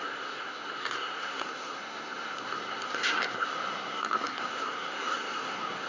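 Steady hum and water wash of a sportfishing boat at the boatside, with a few sharp knocks and clicks; the loudest knock comes right at the start.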